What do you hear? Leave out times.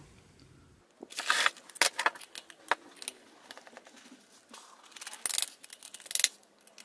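A small screwdriver working screws out of a plastic Turbo Power Twin Turbo 3200 hair dryer housing, with scattered clicks, scrapes and rattles as the casing is handled. The noises come in separate clusters with quiet gaps between them.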